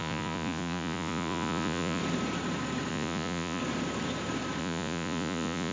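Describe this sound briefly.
Powertrac Euro 50 tractor's diesel engine running steadily at about 1700 rpm while it drives a rice mill, with the mill's machinery running and a thin steady whine over it.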